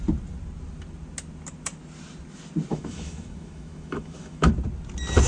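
Light plastic clicks and taps as console trim pieces are handled and pushed into place. About four and a half seconds in, a cordless drill-driver starts with a loud steady whirring whine.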